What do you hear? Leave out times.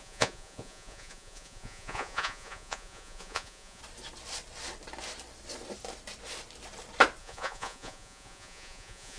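Scattered light taps and clicks of trading cards being handled and set down on a table.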